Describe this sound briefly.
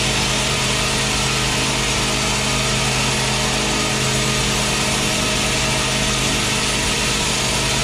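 Sawmill band saw running and ripping a large teak log lengthwise: a steady, loud mix of motor and blade noise.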